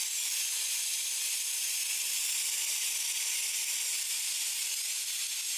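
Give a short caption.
Steady loud hiss of steam escaping from a 15-inch-gauge 4-6-2 steam locomotive, RHDR No. 10 Doctor Syn, its cylinder drain cocks blowing as it stands at the head of its train.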